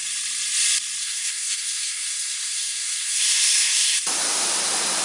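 Gravity-feed compressed-air spray gun hissing as it sprays primer, swelling and dipping with each pass. About four seconds in the hiss suddenly turns broader and fuller.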